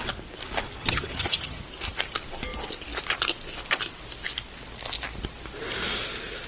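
Close-miked chewing of crunchy raw salad leaves (lettuce and radicchio): many small, crisp crunches that thin out near the end.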